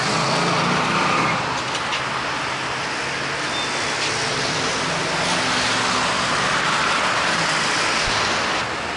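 Steady outdoor noise on a camcorder microphone, like traffic in a parking lot, with faint murmured voices. The level jumps up suddenly about eight seconds in.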